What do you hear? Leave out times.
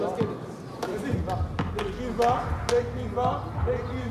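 A basketball bouncing on hard ground, a series of separate sharp thuds, with indistinct voices over it.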